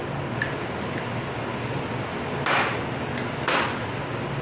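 Crockery and a spoon knocking at the dinner table: two sharp clinks about a second apart, with a few faint ticks before them, as a coffee mug is stirred and rice bowls and plates are handled.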